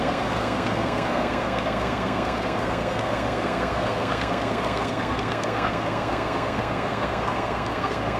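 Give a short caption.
Steady drone of a tanker ship's engines and machinery, a constant low hum under an even wash of noise.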